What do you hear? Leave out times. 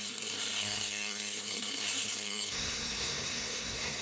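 AC TIG welding arc buzzing steadily while welding the seams of an aluminium tank.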